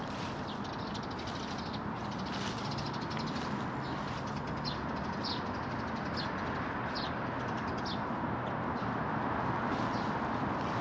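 Footsteps at a slow walking pace, short high crunches about once a second, over a steady hum of distant city traffic.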